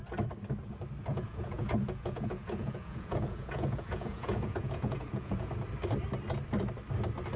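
A New Holland compact tractor's engine runs steadily as it tows a train of barrel cars, with the cars rattling and clattering over the rough ground.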